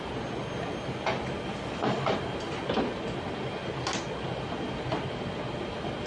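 HP Color LaserJet MFP M178nw laser printer running as it prints a demo page: a low, steady mechanical hum with scattered sharp clicks and ticks, the loudest a little over one and a half seconds in.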